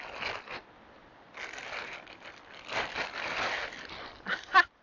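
Plastic bag crinkling as a bare-root rose is worked out of it: a short rustle, a pause, then about three seconds of continuous crinkling.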